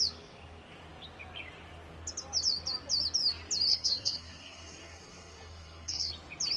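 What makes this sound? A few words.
white-eye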